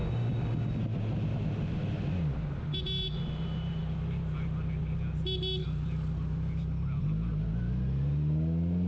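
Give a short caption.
Motorcycle engine running steadily under way, heard from the rider's seat.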